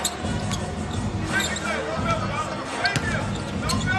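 Basketball being dribbled on the court during live play, a few sharp bounces, with players' voices in the arena.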